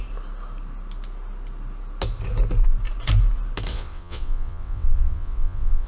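Small hard-plastic toy-kit parts clicking and tapping as roll-cage pieces are handled and pushed together: a sharp knock at the start, then scattered clicks from about two seconds in, over a faint low hum.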